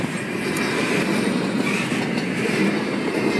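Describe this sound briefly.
Diesel-hauled container freight train passing close by.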